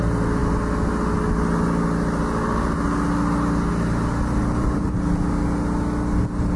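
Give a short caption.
Diesel engine of a 1974 Hymac 570 backhoe digger running steadily as the machine drives off, its pitch shifting slightly.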